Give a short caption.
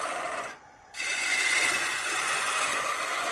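A hand-held turning tool cutting into wood spinning on a lathe, a rasping shaving hiss in repeated passes that come and go over the faint steady hum of the lathe motor.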